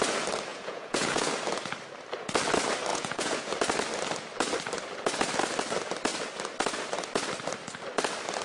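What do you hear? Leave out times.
Tank Buster 100-shot firework cake firing.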